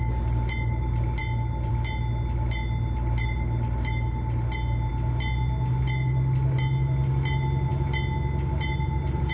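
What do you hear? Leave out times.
A narrow-gauge train rolling slowly, heard from on board.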